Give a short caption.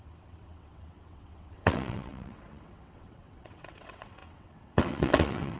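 Aerial fireworks shells bursting.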